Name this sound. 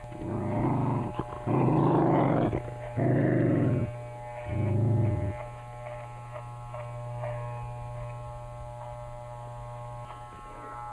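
dog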